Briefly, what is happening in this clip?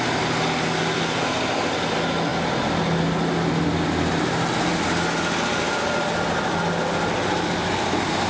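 Class 150 Sprinter diesel multiple unit idling.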